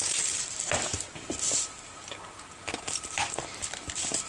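Plastic food tubs being handled: a rustle, then a few sharp clicks with quieter ticks between them.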